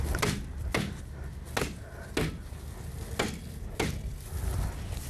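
A rubber mallet knocking a snap-track base into place. Seven blows, mostly in pairs about half a second apart, with a pause of about a second between pairs.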